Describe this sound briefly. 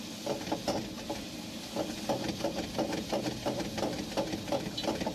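Two metal ladles clanking and scraping against a steel wok in quick, irregular strokes during stir-frying, over a steady roar from the gas burner.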